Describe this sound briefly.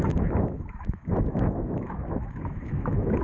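Muffled water sloshing and bubbling against a GoPro's waterproof housing held just under the surface, coming in irregular surges.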